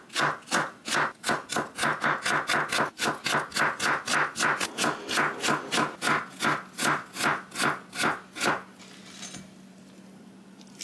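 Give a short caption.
Chef's knife cutting peeled raw potato into thin matchsticks on a wooden cutting board.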